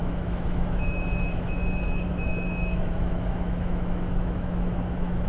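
A steady low hum over a dense rumble, with three short high-pitched beeps in a row about half a second in.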